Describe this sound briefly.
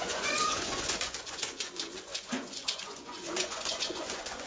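Pigeons cooing over and over in an enclosed coop, with scattered clicks of movement.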